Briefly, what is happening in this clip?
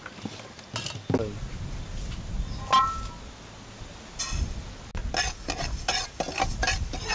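Dry rice grains being roasted in a frying pan: a few clinks, the rice poured in with a short rush.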